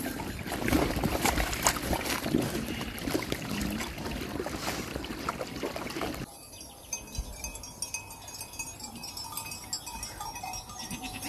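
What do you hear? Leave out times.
A flock of sheep drinking at a water trough: many small irregular lapping and splashing sounds.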